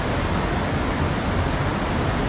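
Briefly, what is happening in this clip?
Mountain creek rushing over rocks and riffles, a steady, even rush of water.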